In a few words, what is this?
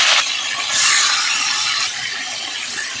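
frying food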